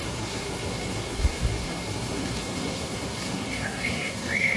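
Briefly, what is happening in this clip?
Steady rushing water, an even hiss.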